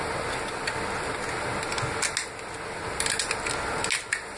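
Utility-knife blade clicking and scraping against the metal barrel of a soldering iron as it is pried apart. The sharp clicks are scattered: two about two seconds in, a quick run a second later, and two more near the end.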